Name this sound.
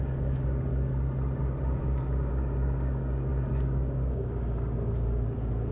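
boat engine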